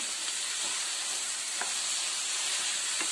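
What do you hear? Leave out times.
Tomatoes, mint, coriander and green chilli frying in ghee and oil in a pan, a steady sizzle, with a spatula stirring through them and clicking against the pan a few times.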